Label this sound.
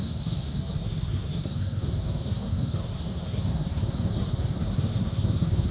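insects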